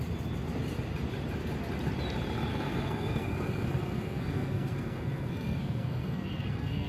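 Steady low mechanical rumble of a running motor.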